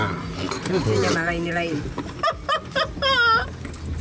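Several people talking, with a high-pitched wavering voice a little after three seconds in and a few sharp clicks just before it.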